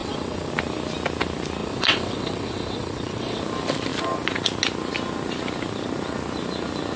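Steel broach and bushings from a keyway broaching set clicking and clinking as they are handled and taken out of their wooden case: a few scattered sharp clicks, the loudest about two seconds in.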